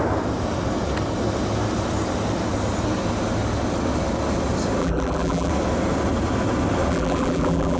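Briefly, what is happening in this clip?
Jet engines of an Airbus A330 widebody twin-jet climbing out after take-off: a loud, steady rumble with a faint whine that slowly falls in pitch.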